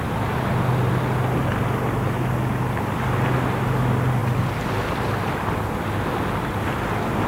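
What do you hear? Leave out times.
Flamant-class patrol vessel under way: a steady low engine hum with the rush of its bow wave and wind on the microphone.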